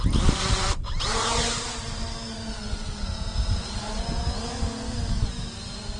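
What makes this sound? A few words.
quadcopter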